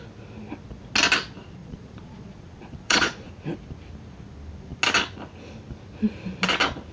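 Short, sharp clacks from handling a hard plastic item, about one every two seconds, some of them doubled.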